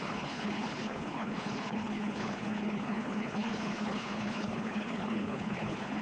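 Steady low hum over an even hiss, with a faint high whine coming and going: the room tone of an indoor ice rink's air-handling and refrigeration plant.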